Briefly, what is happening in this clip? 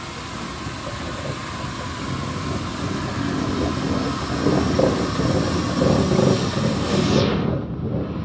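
Ex-South African Railways Garratt steam locomotive hissing steam steadily as it moves slowly past.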